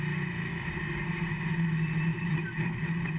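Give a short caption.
A NASCAR racer's V8 engine heard from inside the cockpit, running with a loud, steady drone at nearly constant revs.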